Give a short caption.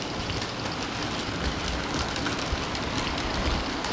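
Model railway train carrying an on-board camera, rolling along the track: a steady rumbling rattle of wheels on the rails, with many irregular small clicks and knocks.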